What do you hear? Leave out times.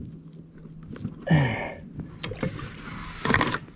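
Water sloshing and lapping against an inflatable paddleboard while a large fish is handled on the deck.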